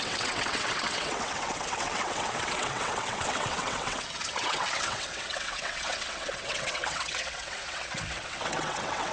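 Water trickling and splashing in large aluminium basins as goat brains are rinsed by hand, with a few brief sharper splashes.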